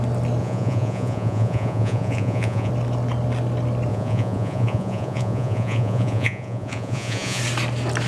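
A person chewing a sauced chicken wing, with small wet mouth clicks and smacks over a steady low hum. In the last three seconds there is louder rustling and smacking.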